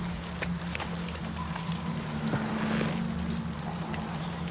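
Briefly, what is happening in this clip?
Movie ambient sound: scattered drips and rain-like patter with faint crackles over a steady low hum.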